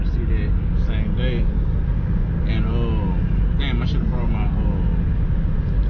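Steady low road and engine rumble inside the cabin of a moving box-body Chevrolet Caprice, with a voice heard off and on over it.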